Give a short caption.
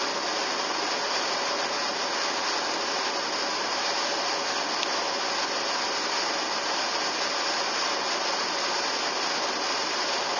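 Steady road, wind and engine noise of a car driving at speed, heard from inside the car as an even hiss.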